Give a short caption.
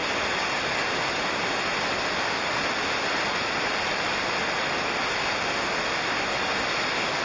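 Waterfall rushing steadily: an even, unbroken wash of falling water with no changes.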